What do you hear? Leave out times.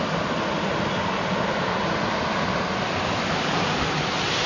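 Water of a rocky mountain stream flowing.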